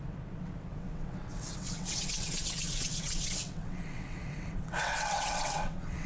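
A man sniffing beard oil from his cupped hands: a long sniff about a second in, and a shorter one about four and a half seconds in.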